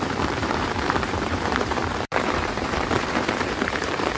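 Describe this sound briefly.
Steady rain falling on vegetation, fields and a wet road.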